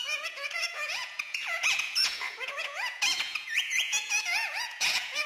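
Indian ringneck parakeet chattering: a fast, unbroken stream of short, high, squeaky notes that slide up and down in pitch, with only brief pauses.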